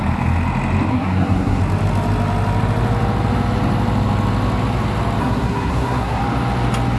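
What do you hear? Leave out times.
Massey Ferguson 260 tractor's diesel engine working hard at high revs to haul a fully loaded trolley, a sign of heavy load.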